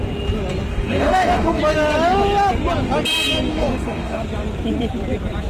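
People talking over a steady low traffic rumble, with one short, high vehicle-horn toot about three seconds in.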